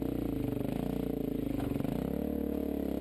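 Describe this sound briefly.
Dual-sport motorcycle engine heard from the rider's helmet while riding a rough dirt trail.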